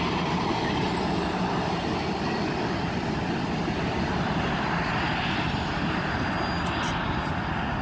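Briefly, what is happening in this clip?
Passing Union Pacific passenger cars rolling along the track, a steady rumble of wheels on rail that slowly fades as the train moves away.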